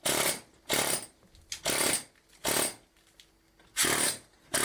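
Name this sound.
air hammer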